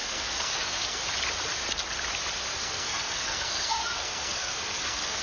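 Steady hiss of rushing water, even and unbroken, with a faint short whistle about four seconds in.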